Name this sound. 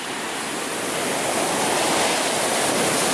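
ocean waves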